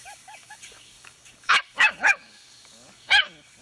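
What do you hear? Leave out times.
Husky–shepherd mix puppies whining and yipping on and off.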